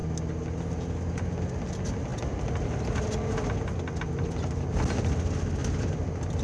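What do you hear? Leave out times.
Ford 450 Class C motorhome's Triton V10 engine and road noise heard from inside the cab.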